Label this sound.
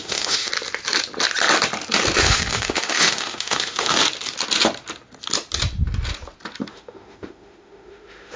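plastic wrap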